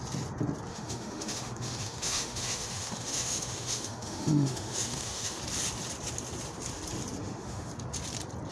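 Dry fallen leaves rustling and crackling in short, irregular bursts as hens scratch and step through the leaf litter, with a brief low call about four and a half seconds in.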